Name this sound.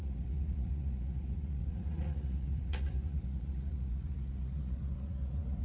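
car engine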